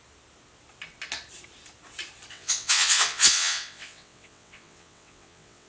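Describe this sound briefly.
Sig Sauer MPX's Timney single-stage trigger being dry-fired and reset.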